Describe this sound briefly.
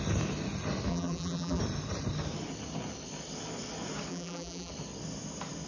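Handheld gas blowtorch flame hissing steadily as it singes the skin of a whole raw chicken.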